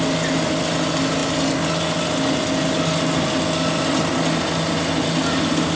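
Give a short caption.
Amada HA-250 automatic horizontal bandsaw running with a steady mechanical hum.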